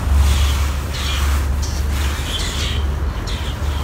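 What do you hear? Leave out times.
Outdoor birdsong: many small birds chirping and chattering in short repeated calls, over a low steady rumble.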